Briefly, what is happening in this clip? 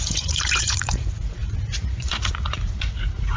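A couple of sharp clicks as clam shells are set into a metal frying pan.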